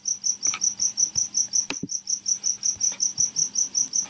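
An insect chirping in a fast, even, high-pitched pulse, about six chirps a second. Two sharp clicks, one at the start and one about two seconds in.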